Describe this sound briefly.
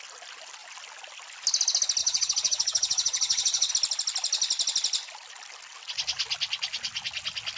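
Songbird recording.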